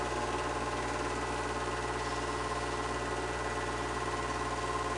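Super 8 film projector running at a steady speed: an even mechanical drone from its motor and shutter mechanism, with a fast fluttering clatter.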